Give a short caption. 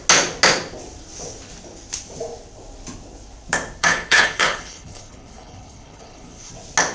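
Wooden mallet striking a carving chisel into a block of wood.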